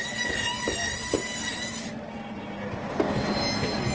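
Band saw screeching as its blade cuts through the head and bone of a large bagair catfish, over the steady hum of its motor. The high-pitched squeal drops away about two seconds in and comes back near the end.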